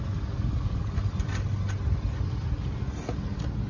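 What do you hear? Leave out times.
Light clicks and taps of small metal bolts being threaded in by hand to hold the fuel rails on a plastic LS intake manifold.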